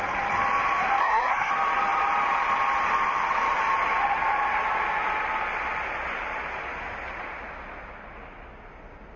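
Audience applauding the announced skater, the clapping dying away over the last few seconds.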